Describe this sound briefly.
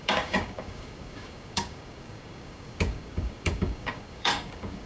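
Sharp metal clicks from a socket wrench on a snowmobile primary clutch's cover bolts, about a dozen at uneven spacing, some in quick pairs, as the bolts are tightened down in a cross pattern.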